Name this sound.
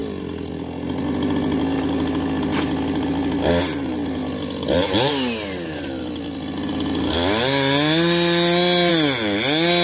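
chainsaw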